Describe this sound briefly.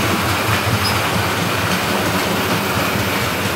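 00 gauge model LNER A4 streamlined locomotive and its coaches running along the layout track: a steady whirring rumble of motor and wheels on rail.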